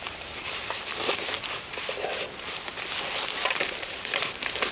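Gloved hands and a padded jacket rustling and scraping as a helmet's chin strap is undone and the helmet is pulled off, with a cluster of sharp clicks and knocks from the helmet shell about three and a half to four and a half seconds in.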